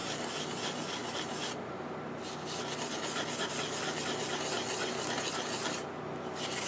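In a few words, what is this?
steel wool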